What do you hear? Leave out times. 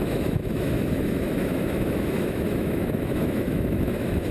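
Loud, steady wind buffeting a deck-mounted camera's microphone on a sailboat heeled over in 20–30 knot winds, with water rushing along the hull.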